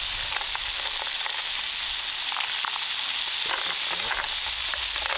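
Hot oil sizzling steadily in a cast-iron skillet of head-on shrimp, clams and mussels frying, with a few light clicks.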